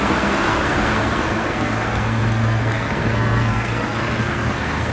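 Street traffic: cars and a van driving past, with a steady engine hum under tyre and road noise.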